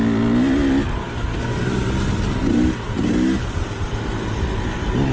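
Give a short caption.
Two-stroke KTM 300 XC dirt bike engine revving up and down over and over as it is ridden along a rough trail.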